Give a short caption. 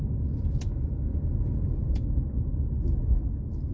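Car engine and road noise heard from inside the cabin while driving: a steady low rumble, with a few faint clicks now and then.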